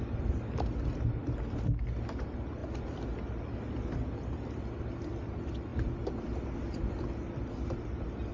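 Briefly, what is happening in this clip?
Sea-Doo FishPro jet ski engine idling steadily, with wind on the microphone.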